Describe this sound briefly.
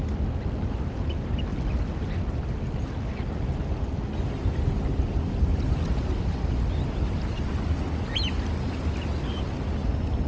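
Steady low rush of wind and lapping water.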